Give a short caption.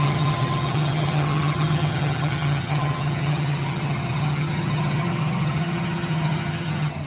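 John Deere diesel tractor engine running, first at a lower steady speed.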